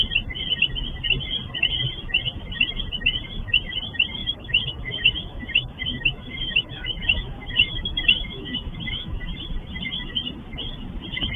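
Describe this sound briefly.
Night-time chorus of small animals calling.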